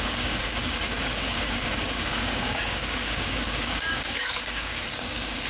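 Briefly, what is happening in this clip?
Chicken pieces sizzling as they fry in a stainless steel pan.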